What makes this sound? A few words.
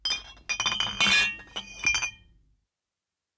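logo sting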